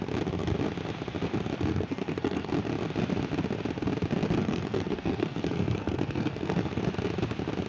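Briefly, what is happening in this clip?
Fireworks display.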